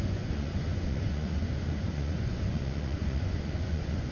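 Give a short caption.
Airliner cabin noise heard from inside the passenger cabin on final approach: a steady, low rumble that holds unchanged throughout.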